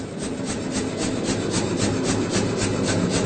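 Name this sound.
power hammer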